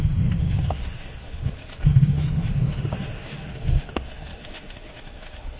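A scuba diver's exhaled bubbles rumbling out of the regulator in bursts every couple of seconds, heard underwater through the camera housing, with faint scattered ticks between breaths.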